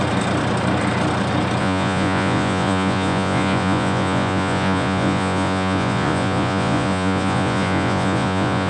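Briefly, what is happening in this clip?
A heavy vehicle's engine running steadily, a low even hum that does not change.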